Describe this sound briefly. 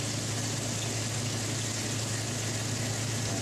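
Hot oil sizzling steadily as chicken pieces deep-fry in a wok, with a steady low hum underneath.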